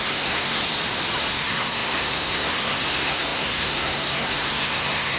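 A steam locomotive's safety valve blowing off steam with a loud, steady hiss. The speakers take it for the pressure relief valve lifting on an over-pressurised boiler.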